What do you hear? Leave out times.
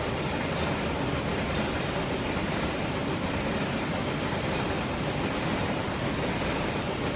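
Long coal train's wagons rolling past on curved track.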